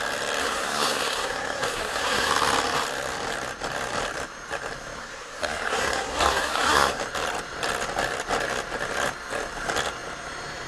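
Electric stand mixer running, its twin metal beaters whipping soft browned butter in a stainless steel bowl: a steady motor whir with the beaters clattering against the bowl.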